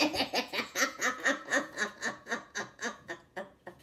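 A woman laughing: a long run of quick, even laugh pulses, about five a second, that trails off and stops shortly before the end.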